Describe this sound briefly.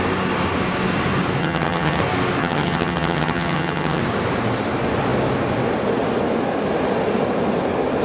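Class 66 diesel-electric freight locomotive.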